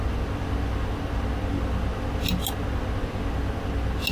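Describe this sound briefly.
Computer mouse clicks.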